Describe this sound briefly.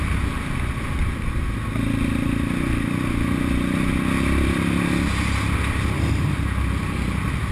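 Pit bike engine under way, its throttle opened and eased off several times so that the engine note swells and drops back.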